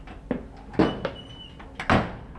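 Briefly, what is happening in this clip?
Irregular sharp metal clanks and knocks, about a dozen, from a stainless-steel deck oven's door and fittings being handled.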